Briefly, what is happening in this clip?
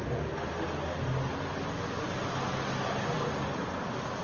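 City street traffic noise, a steady hum.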